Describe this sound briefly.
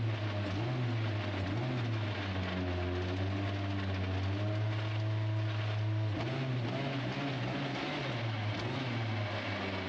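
Formula Renault 2.0 race car's two-litre Renault four-cylinder engine idling as it warms up. Its speed rises and falls in a regular rhythm.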